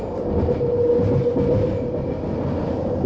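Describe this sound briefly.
Vancouver SkyTrain ACTS Mk1 linear-induction-motor train running at speed, heard from inside the lead car: a continuous wheel-and-rail rumble with a steady hum over it.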